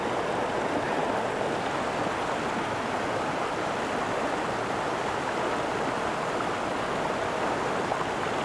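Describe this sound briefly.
A rain-swollen moorland stream in full flow, rushing over rocks and a small waterfall: a steady, even rush of water that does not change.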